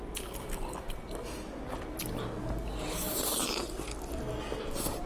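A person biting into and chewing a browned dumpling dipped in sauce: small wet mouth clicks, with a loud bite about three seconds in.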